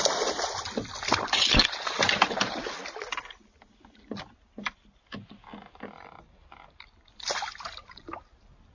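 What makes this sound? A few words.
water splashing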